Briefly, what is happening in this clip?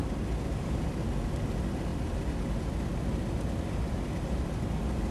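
Steady rumble of a car driving along a highway, road and engine noise heard from inside the cabin.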